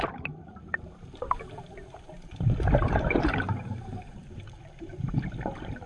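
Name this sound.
breath bubbles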